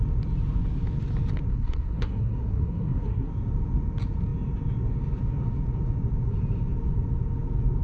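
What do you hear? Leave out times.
High-speed train running over a bridge, heard from inside the carriage: a loud, steady low rumble.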